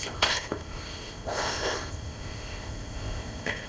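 A knife cutting soft chocolate fudge on a ceramic plate, with a few faint clicks of the blade against the plate near the start and again near the end, and a soft scraping about one and a half seconds in.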